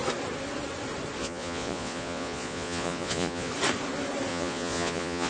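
Bees buzzing steadily around an opened log hive, with a metal spoon scraping and clicking against the honeycomb and wooden hive wall several times, the loudest click about three and a half seconds in.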